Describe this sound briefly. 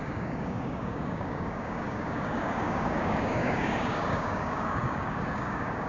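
Cars passing on a street, each swelling up and fading away over a steady background of road noise; it happens several times.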